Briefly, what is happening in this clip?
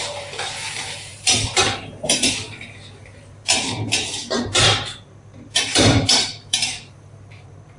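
Metal spatula clanking and scraping against a steel wok as chicken cubes frying in oil are stirred and turned.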